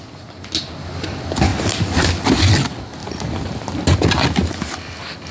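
Nail-product containers being handled and taken out of a box: scattered knocks, clicks and rustling, the sharpest knock about three and a half seconds in.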